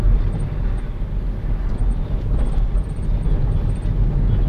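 Steady low rumble of wind and road noise from a moving vehicle travelling along a road.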